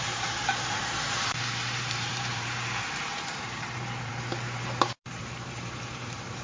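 Fish cake and onions sizzling in a frying pan as rice cake slices, beaten egg and mushrooms are tipped in; the sizzle turns softer about a second in. A low hum cuts out and back in underneath, and the sound breaks off for an instant about four and a half seconds in.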